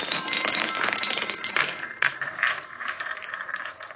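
Painted wooden balls rolling down a Kaden wooden marble run and striking its metal sound plates: a quick run of clicks, each followed by a ringing chime tone. After about two seconds the chimes thin out into a steady rolling noise with scattered wooden knocks as the balls run on along the wooden track.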